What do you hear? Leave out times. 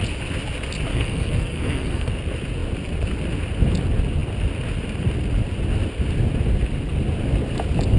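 Mountain bike rolling along a dry dirt singletrack, a steady low rumble of tyres and wind buffeting the helmet-mounted camera's microphone, with scattered sharp clicks and rattles from the bike on the rough trail.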